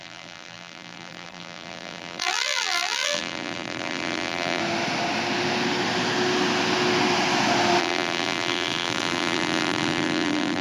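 A loud warbling horn sounds for about a second, two seconds in. Then a large coach's engine grows louder as the bus crawls round the bend and passes close by, fading near the end.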